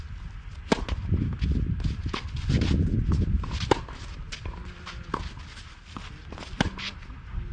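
Tennis rally on a clay court: sharp racket-on-ball hits about every second and a half, with footsteps scuffing on the clay between them.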